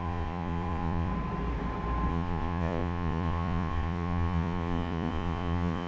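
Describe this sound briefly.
Hokuetsu Express HK100 electric train running at speed, heard from inside the cab: a steady rumble from the wheels on the rails, under a motor whine that slowly rises in pitch. A few sharp clacks come from the rail joints and points.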